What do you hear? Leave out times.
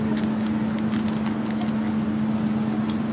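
Rabbits nibbling and scuffling on a concrete floor: scattered soft clicks and taps.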